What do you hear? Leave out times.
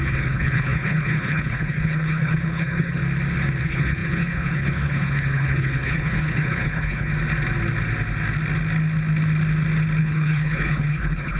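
Dirt-track race car's engine running loud, heard from inside the cockpit, its pitch rising and falling a little as the car is driven around the track.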